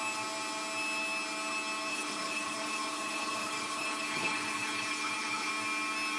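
Electric meat grinder running steadily under load, its motor giving a constant whine as mushrooms are pushed down through the fine grinding plate.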